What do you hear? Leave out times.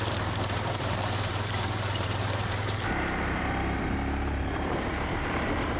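Four-wheeler (ATV) engine running steadily under way.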